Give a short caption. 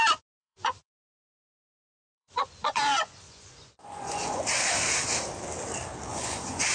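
A hen clucking.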